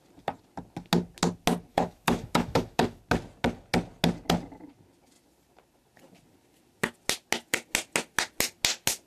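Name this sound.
clay slapping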